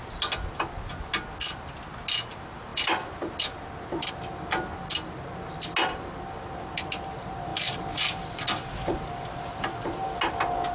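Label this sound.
ratchet wrench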